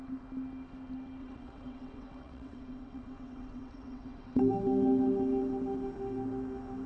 cologne, rheinseilbahn, klanginstallation 3klangreise
temporäre klanginstallation dreiklangreise
ort: koeln, rheinseilbahn
anlass: 50jähriges jubiläum der seilbahn
projekt im rahmen und auftrag der musiktriennale - koeln - fs - sound in public spaces
frühjahr 2007